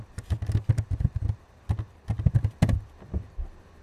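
Computer keyboard keys clicking in an irregular run of typing, a couple of dozen sharp clicks over about three and a half seconds.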